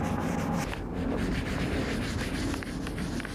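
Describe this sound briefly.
Hand sanding with a spongy 800-grit sanding pad rubbed back and forth over a lacquered reclaimed wood beam, scuffing the first lacquer coat between coats.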